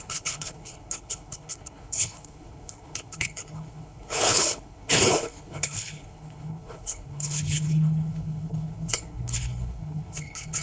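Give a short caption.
A plastic spoon scooping crushed butter-biscuit crumbs out of a ceramic dish and into small glass cups. It makes irregular short scrapes against the dish and taps and clinks on the glass.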